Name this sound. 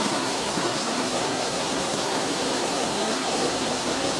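stream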